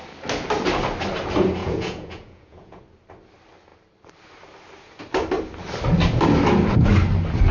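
Passenger lift doors rattling and knocking: a burst of clatter about half a second in, then, after a quiet spell, the cabin's sliding doors closing with louder metallic rattles and thumps near the end.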